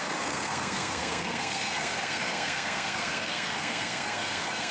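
Avanti West Coast Class 390 Pendolino electric train passing at speed close by: a steady rush of wheels on rail and air, with a faint high whine through most of it.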